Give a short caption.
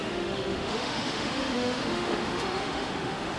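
Street ambience: a steady wash of road traffic, with cars passing and indistinct voices of passers-by.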